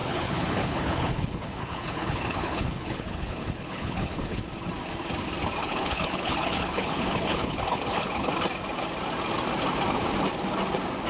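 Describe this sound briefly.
Diesel locomotive running under power as it hauls a train of coaches past, with the wheels clicking over the rail joints as the coaches roll by.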